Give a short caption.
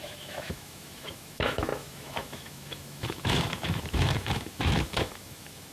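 Handling noises from a coffee-grinder unboxing: gloved hands knocking and clinking a stainless steel grounds container and its plastic lid.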